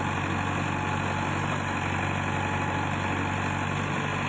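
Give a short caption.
A JCB backhoe loader's diesel engine running steadily while the machine works.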